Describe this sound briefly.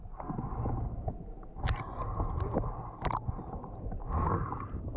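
Muffled water sloshing and gurgling around a GoPro camera housing held at and just under the sea surface by a swimming snorkeler, with a heavy low rumble and frequent sharp knocks and splashes.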